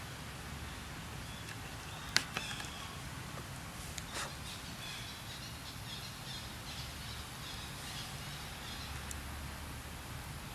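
Outdoor ambience: a steady low rumble with faint bird chirps, and a sharp click a little under two and a half seconds in, with a softer one about two seconds later.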